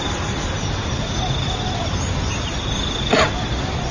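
A steady, high-pitched insect trill from the pond-side grass, with one short, sharp burst of sound about three seconds in that is the loudest thing heard.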